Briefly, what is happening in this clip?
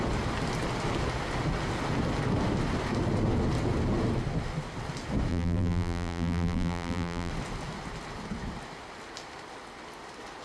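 Heavy rain falling steadily on a metal roof.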